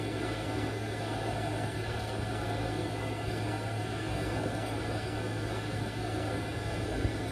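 Airliner engine and air noise heard from inside the passenger cabin: a steady low hum under even rushing noise, with a faint high whine held at one pitch.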